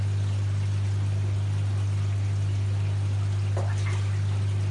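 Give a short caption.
Aquarium air stone bubbling and water trickling over a steady low hum, with a few faint scattered ticks.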